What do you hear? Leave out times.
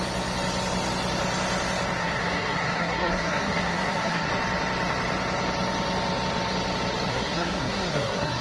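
Everdigm truck-mounted concrete boom pump running as its hydraulic boom lifts and unfolds.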